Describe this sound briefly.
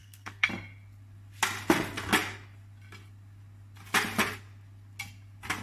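Kitchen tongs clinking and scraping against a metal tray and a plate as pieces of fried calamari and vegetables are picked up and set down, in scattered short taps over a low steady hum.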